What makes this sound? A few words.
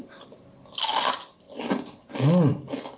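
chewing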